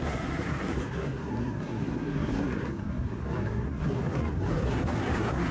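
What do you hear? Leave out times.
Wind buffeting the microphone.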